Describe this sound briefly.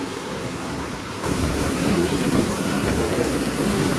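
Rushing water of a mountain stream and small waterfall.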